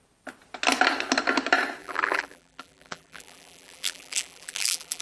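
Small metal screws clinking and rattling against each other and a plastic vinegar bottle as they are picked up and dropped in: a dense clatter about half a second in, then a few separate sharp clicks near the end.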